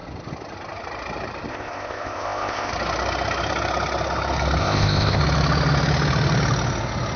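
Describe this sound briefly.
A pair of Class 37 diesel locomotives with English Electric V12 engines pulling away under heavy power.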